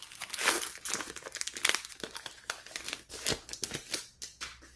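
Trading-card pack wrapper being torn open and crinkled by hand, a dense run of crackling and tearing that stops just before the end as the cards come out.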